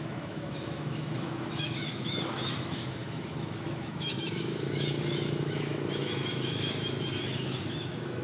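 Outdoor ambience: birds chirping in short bursts, a few times, over a steady low hum.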